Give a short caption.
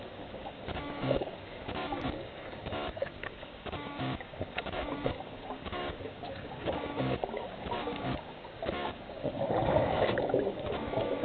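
Muffled underwater sound from a diver's camera.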